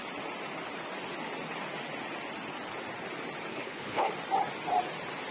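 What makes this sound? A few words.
river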